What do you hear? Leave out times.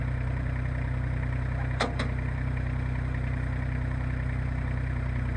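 RK25 compact tractor's diesel engine idling steadily.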